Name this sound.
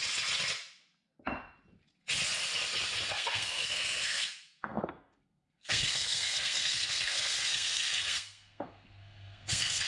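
air blow gun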